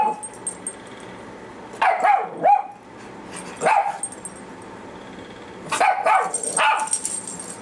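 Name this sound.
dog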